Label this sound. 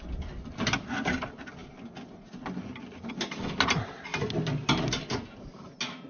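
screwdriver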